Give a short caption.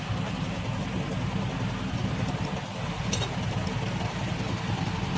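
Recovery tow truck's engine idling, a steady low running sound with no change in speed, with a couple of faint ticks.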